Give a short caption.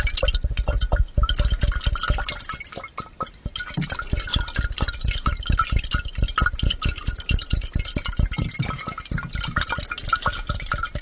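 Rapid wet clicking and crackling sounds close to the microphone, in dense runs broken by a few short pauses.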